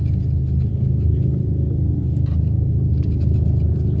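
A boat motor running with a steady low hum, with a few faint clicks over it.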